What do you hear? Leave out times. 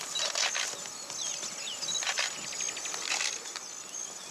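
Bush ambience: birds chirping and a steady high insect trill, with three short rustling noises.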